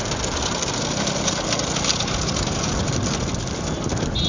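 Motorcycle engine running at speed with heavy wind noise, recorded from a moving bike. About four seconds in, a high-pitched steady tone starts and continues to the end.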